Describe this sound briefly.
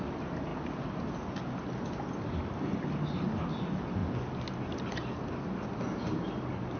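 Pit bulls chewing and crunching hand-fed treats, with scattered sharp clicks over a steady low hiss.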